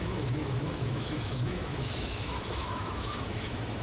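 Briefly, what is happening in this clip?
Double-edge safety razor with a Polsilver blade scraping through lathered stubble in short, faint strokes.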